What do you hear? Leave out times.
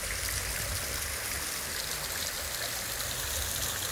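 Steady rain falling on wet pavement and parked cars, an even hiss of water.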